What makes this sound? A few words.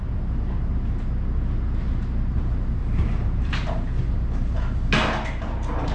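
pallet unloading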